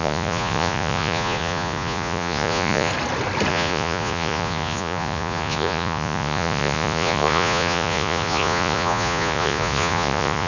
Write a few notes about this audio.
There was a dry spell of weather this morning, so I decided to make the most of it and go out recording. The location was a estuary, and the tide was on the way in (high tide around 3pm). After walking around and making a few recordings, I came across a inlet into what is called "Carnsew Pool", as the tide was coming in the water was rushing past me, swirling and bubbling (kind of), the current looked extremely strong. The location has changed since google did the satellite shots, above my location is a inlet that leads to the other body of water. The weather was cloudy, dry with a slight breeze. Slight post-processing - Used EQ to remove traffic hum. Microphones - 2 x DPA4060, Recorder - Tascam DR100